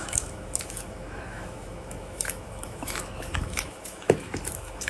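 Shiba Inu chewing a treat: faint crunching bites, with a louder knock and click about four seconds in.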